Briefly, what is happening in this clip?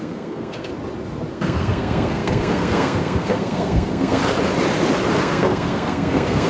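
A sailboat under way: the bow wave is hissing and splashing along the hull in choppy water, with wind buffeting the microphone.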